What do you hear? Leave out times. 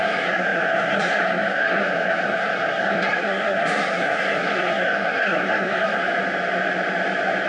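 FM-B automatic laminating machine running steadily, an even mechanical hiss and hum.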